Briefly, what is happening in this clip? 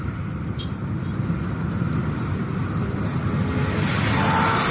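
Steady road and engine noise heard from inside a moving car in city traffic, rising in two louder swells of traffic sound.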